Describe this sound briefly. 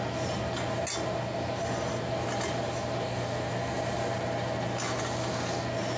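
A large NPT tap being turned by hand in a two-stroke cylinder's spark plug hole, cutting new threads: scattered metallic clicks and scraping over a steady background hum.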